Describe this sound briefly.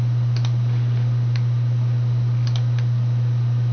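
A steady low hum, with scattered small clicks and knocks.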